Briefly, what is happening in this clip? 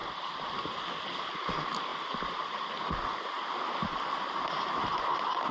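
Gurgling flow of a stream, a steady rush with scattered short clicks and splashes.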